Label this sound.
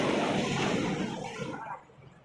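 sea wave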